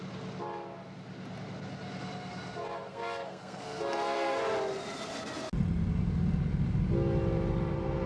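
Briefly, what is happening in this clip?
Diesel locomotive air horns sounding a series of blasts, some long and some short, over the steady rumble of the locomotive's diesel engine.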